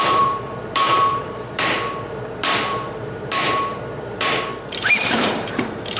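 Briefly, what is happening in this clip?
Hammer blows on a red-hot spring-steel bar, over a steady hum. A few scattered strikes come first.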